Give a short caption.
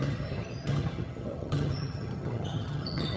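Basketball game sounds in a reverberant gym: a basketball bouncing on the hardwood court as it is dribbled, sneakers squeaking in short high chirps, and players and spectators calling out.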